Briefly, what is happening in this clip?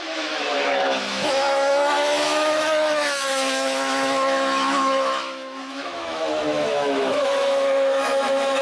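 Sports-prototype race car engine at full throttle on a hill climb, its pitch climbing through each gear and falling back at the shifts and when it lifts off for bends.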